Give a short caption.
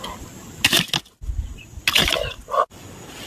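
Thin bamboo sticks being handled and set into mud and grass for a bird trap.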